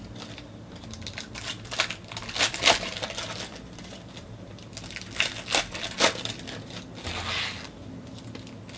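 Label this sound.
foil wrapper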